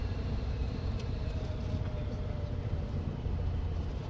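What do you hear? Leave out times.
Single-engine propeller airplane heard from inside the cockpit while landing.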